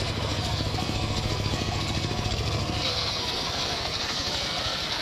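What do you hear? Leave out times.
Homemade engine-driven circular sawmill ripping an acacia log into boards: the engine runs steadily under load while the blade cuts with a continuous high-pitched sawing noise.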